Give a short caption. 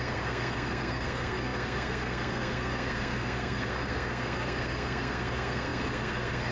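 KiHa 40 diesel railcar's engine idling steadily while the railcar stands at the platform.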